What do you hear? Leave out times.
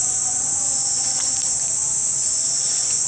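A steady, high-pitched insect chorus drones without a break.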